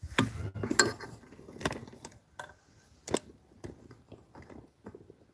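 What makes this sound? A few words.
clicks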